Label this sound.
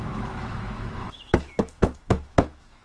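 handled objects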